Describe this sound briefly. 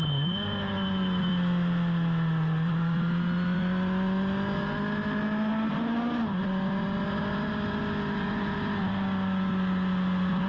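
On-board sound of a racing motorcycle's engine at speed around a road circuit, its pitch swelling under throttle and falling back, with several sharp dips at gear changes and braking. Wind rush runs underneath.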